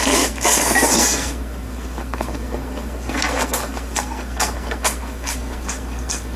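Close-miked eating sounds: a wet slurp lasting a second or two as a hanging strand of braised aged kimchi is sucked into the mouth, then open-mouthed chewing with soft wet clicks and lip smacks.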